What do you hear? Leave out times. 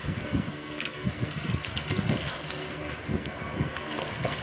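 Handling noise from unwrapped gifts and the phone: irregular clicks, taps and rustles as a spiral notebook and other small items are moved about and set down, over a steady low hum.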